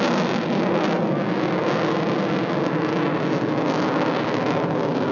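Grumman F-14 Tomcat jet fighter in flight overhead: a steady, loud rush of jet engine noise with no break, wavering slightly in the higher part of the sound.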